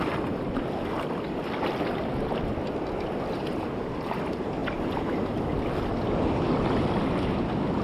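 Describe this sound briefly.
Shallow sea water sloshing and splashing around a camera held at the surface, with wind on the microphone.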